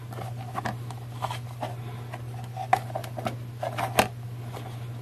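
Light clicks, taps and rubbing of a hard plastic dryer heat-reclaimer housing being handled and turned over, with a few sharper clicks about three and four seconds in, over a steady low hum.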